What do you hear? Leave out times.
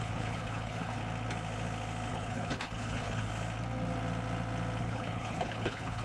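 Komatsu PC75UU-2 mini excavator's four-cylinder diesel engine running steadily while the boom, arm and bucket are worked.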